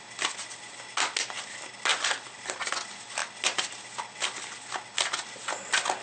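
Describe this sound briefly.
A deck of tarot cards being shuffled by hand, with short, irregular snaps and slaps of the cards against each other.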